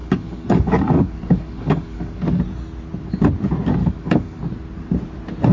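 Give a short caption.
Irregular plastic clicks and knocks of a screwdriver working at the interior quarter trim of a 2019 Toyota 4Runner's cargo area, a few in quick succession, over a low steady hum.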